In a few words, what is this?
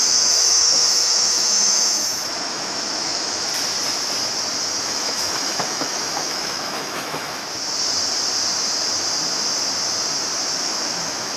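insects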